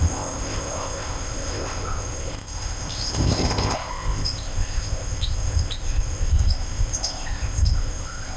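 Small garden birds chirping at a birdbath: a string of short, high, falling chirps, roughly two a second, starting about three seconds in. Before that a faint droning hum, with low rumbling underneath throughout.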